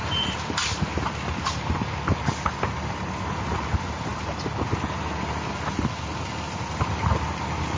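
Motorbike engine running steadily while riding, with wind and road noise on a phone's microphone. Frequent irregular clicks and knocks sound over it.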